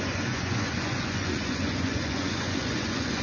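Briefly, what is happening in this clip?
A train approaching on the line.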